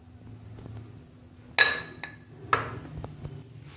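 A single sharp glass clink with a brief ring about two seconds in, followed by two lighter knocks: a small glass bowl knocking against glass.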